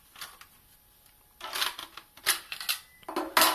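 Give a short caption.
Handling noise from the sheet-metal chassis of a Sony CDX-M630 car CD player as it is turned over and set down on a wooden table.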